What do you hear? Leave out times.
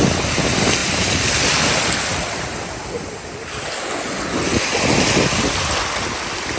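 Small sea waves washing in and foaming over a shallow sandy beach, with wind buffeting the microphone.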